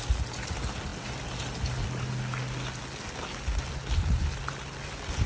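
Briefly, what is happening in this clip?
Steady patter of light rain.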